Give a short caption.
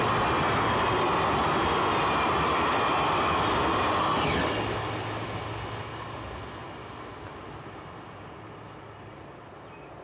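Caltrain diesel passenger train sounding its multi-note air horn in four blasts, long, long, short, long: the standard signal for a grade crossing.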